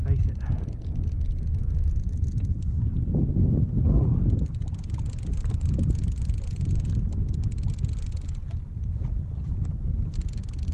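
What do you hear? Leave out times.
Wind buffeting the microphone and water washing against a kayak hull at sea, with a steady low hum underneath and patches of hiss that come and go.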